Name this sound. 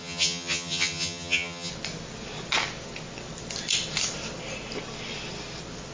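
crab shell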